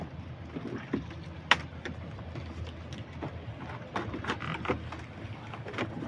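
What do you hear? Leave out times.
Small outrigger fishing boat being worked by hand through the harbour: water sloshing and splashing around the hull and floats, with scattered sharp knocks from the boat's bamboo and pipe frame, over a low steady hum.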